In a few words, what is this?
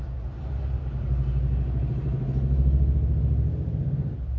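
rumble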